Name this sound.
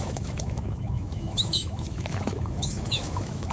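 animal call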